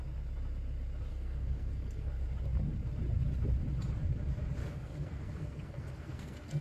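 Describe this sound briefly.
Open safari jeep's engine running low and steady.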